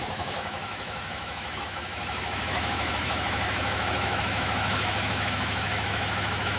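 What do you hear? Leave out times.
The engine of a trailer-mounted bandsaw sawmill running steadily.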